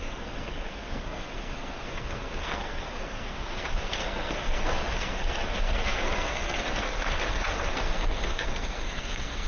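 Wind buffeting the microphone with a steady low rumble. About halfway through, a Chevrolet Silverado pickup drives past close by and the sound grows louder, with a few sharp clicks.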